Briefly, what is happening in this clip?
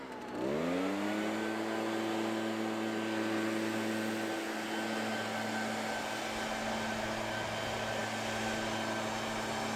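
ECHO backpack leaf blower's two-stroke engine running at high speed.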